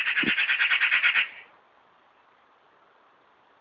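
Magpie giving its harsh, rapid chattering rattle, about ten notes a second, which stops about one and a half seconds in: the alarm chatter that a magpie aims at a cat.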